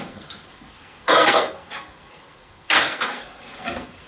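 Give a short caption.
Abrasive sanding on the steel blade of a cleaver, heard as bursts of rapid rubbing strokes.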